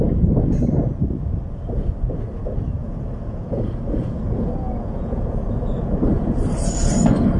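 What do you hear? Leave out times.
SM31 diesel shunting locomotive running light past on rails, its diesel engine rumbling.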